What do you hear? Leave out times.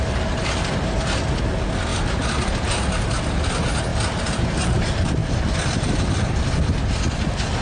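Broad-gauge freight train of hopper wagons rolling past, hauled by two ST44 diesel locomotives: a steady low rumble with irregular clicking and clacking of wheels over the rail joints.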